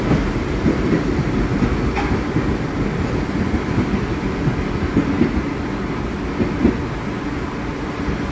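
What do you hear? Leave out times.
R62A subway train pulling out and running away down the track: a steady rumble.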